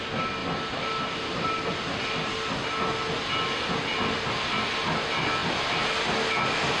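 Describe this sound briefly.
Steam locomotive arriving at a station.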